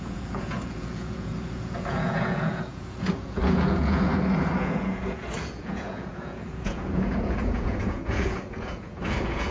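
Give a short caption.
Backhoe engine running steadily while its bucket digs into rocky dirt, with louder surges of engine and scraping, clanking bucket noise several times.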